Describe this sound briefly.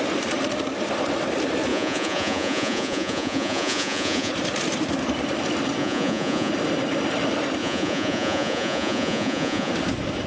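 Miniature railway train running along the track, heard from on board: a steady rumble and rattle of small wheels on the rails, with clickety-clack over the joints.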